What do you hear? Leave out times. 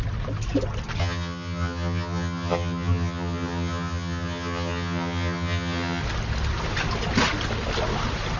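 Sea water lapping and trickling over a steady low rumble, with a few short clicks now and then.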